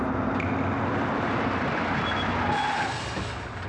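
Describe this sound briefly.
A car drives up and brakes hard, its tyres skidding.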